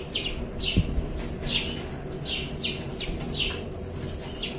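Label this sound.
bird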